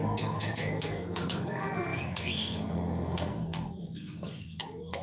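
A caged white-rumped shama giving scattered sharp clicks and a few short chirps, about a dozen ticks spread over the seconds, over a low steady hum.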